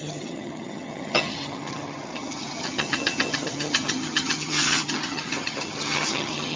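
Oxy-fuel cutting torch cutting through steel plate: a hiss with rapid crackling and popping of sparks from about two and a half seconds in. A steady low machine hum runs beneath it.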